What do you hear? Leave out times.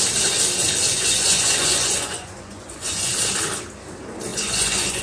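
Dry round-grain rice poured into the steel bowl of a Thermomix.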